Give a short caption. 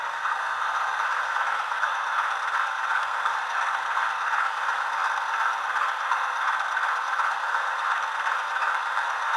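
A Soundtraxx Econami sound decoder's diesel engine sound, played through a model Class 47 locomotive's small speaker, runs steadily with no bass.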